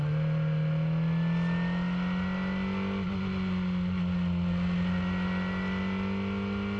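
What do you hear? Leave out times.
Formula 2000 open-wheel race car's engine heard from on board at racing speed: the note climbs and holds high with a couple of sudden steps in pitch at the gear changes.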